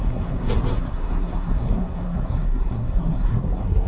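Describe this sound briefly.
Wind buffeting the microphone of a camera on a moving bicycle: a steady low rumble.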